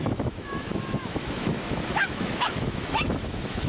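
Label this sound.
dog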